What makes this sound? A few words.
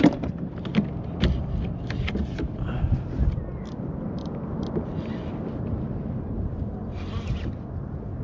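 kayak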